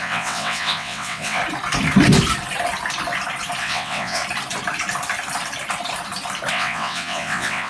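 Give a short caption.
Thin stream of water running from a bath tap into the tub, a steady splashing hiss. A few dull thumps break in.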